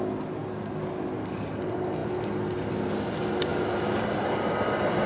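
NJ Transit commuter train running cab-car first on the rails, its rumble growing louder as it approaches and draws level. A single sharp click comes a little past the middle.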